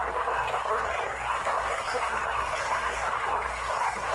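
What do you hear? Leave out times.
Creek water trickling and babbling steadily, with faint thin high tones above it.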